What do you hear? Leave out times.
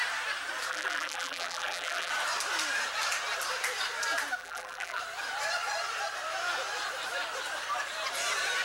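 Audience laughing together at a joke's punchline, a long steady wave of many voices that keeps going without dying away.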